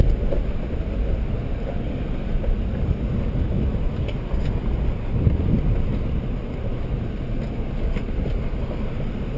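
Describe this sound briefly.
Land Rover driving slowly down a steep, stony off-road track, heard from inside the cabin.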